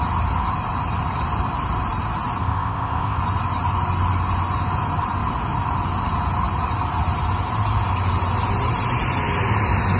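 Steady hiss of water spraying from a garden hose nozzle onto rocks, with a low rumble underneath that grows louder near the end.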